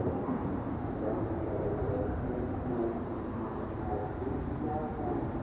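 Steady roar of a heavy rain shower, with a murmur of many voices mixed in.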